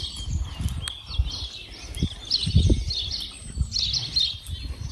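Small birds chirping and singing in the trees, with irregular low rumbles over them, the strongest about one and a half and two and a half seconds in.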